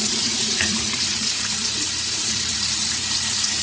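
Tap water running steadily into a bathroom sink, with the wet, lathered bristles of a makeup brush being scrubbed on a ridged silicone cleaning mat.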